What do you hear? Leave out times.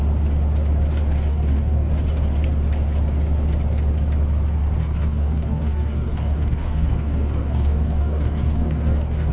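John Deere 7410 tractor's diesel engine running steadily under load while pulling a 30-foot rotary hoe through the soil, heard from inside the cab.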